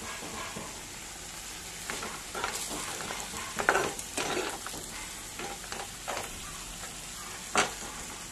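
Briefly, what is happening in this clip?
Potato curry simmering in a wok while a metal spatula stirs and scrapes through it in a series of short strokes.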